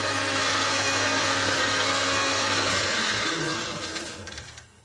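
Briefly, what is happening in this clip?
Metal lathe running at a steady speed with a gear whine.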